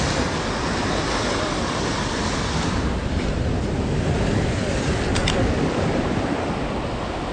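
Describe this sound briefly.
Wind buffeting the microphone over the steady wash of sea surf against breakwater rocks.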